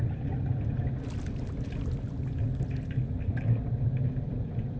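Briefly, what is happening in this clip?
Underwater ambience in shallow sea water.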